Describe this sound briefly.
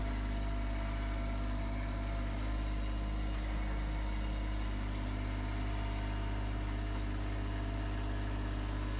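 Kubota LX2610 compact tractor's three-cylinder diesel engine running steadily while the tractor works its loader and grapple.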